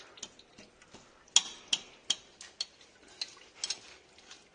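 Sharp metal-on-metal clicks from a wrench working the gearbox oil plug of a Maruti Eeco: about a dozen irregular clicks, the loudest a little under one and a half seconds in.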